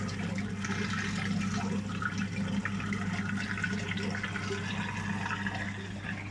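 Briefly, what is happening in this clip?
Water bubbling and splashing at the surface of a catfish fry tank, over a steady low electrical hum.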